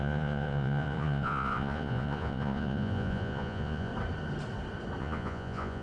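Running sound inside a JR 209 series electric commuter car on the move, with the wheels rumbling on the rails. The traction motors' low tone falls in pitch as the train slows, and there is a short high squeak about one and a half seconds in.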